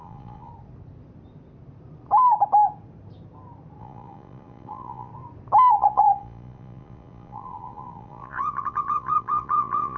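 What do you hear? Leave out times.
Zebra dove (perkutut) cooing.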